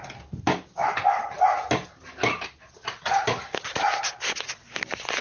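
Young puppies whining in short, repeated high cries, with scuffing and knocking close to the microphone.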